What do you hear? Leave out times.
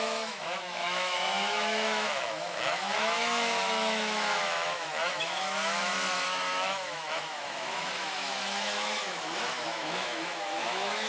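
Gas chainsaws carving wood, their engines revving up and down without a break.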